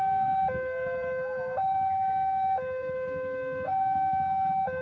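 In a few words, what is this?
crossing alarm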